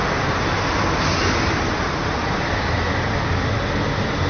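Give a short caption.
Steady noise of passing vehicle traffic, a low rumble with a faint high whine building up.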